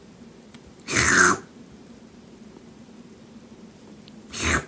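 Kitten sneezing twice, short sudden sneezes about three and a half seconds apart, the first one louder.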